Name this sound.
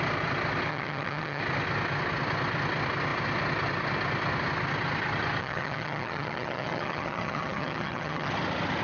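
truck engine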